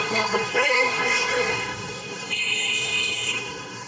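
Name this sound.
vehicle horn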